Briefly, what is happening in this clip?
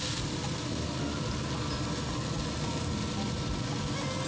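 Butter-basted flat iron steaks sizzling on the hot grate of a Yoder YS640 pellet grill, an even hiss over a steady low rumble.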